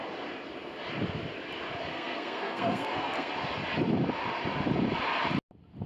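Airbus A380's four jet engines running as the airliner taxis, a steady loud rushing with irregular low gusts of wind on the microphone. The sound cuts off suddenly near the end, and fainter wind noise follows.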